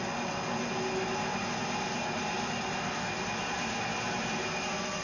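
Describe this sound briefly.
Homemade wide-cut bandsaw mill running, its band blade sawing lengthwise through a red oak crotch log, with the mill's motor drone under a steady, loud cutting noise.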